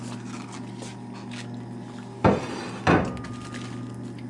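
Dishes clattering: two loud knocks about half a second apart, a little past halfway, with lighter clinks around them.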